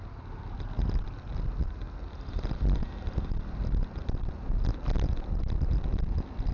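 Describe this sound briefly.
Road traffic of auto-rickshaws, cars and motorbikes heard from a moving bicycle, with wind rumbling and buffeting on the microphone, the loudness jumping up and down throughout.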